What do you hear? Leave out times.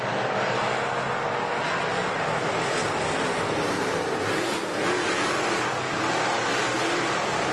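A pack of GM crate-engine V8 dirt late model race cars running laps together, a loud, steady engine drone.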